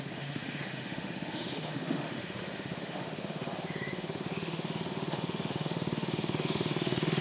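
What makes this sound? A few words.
engine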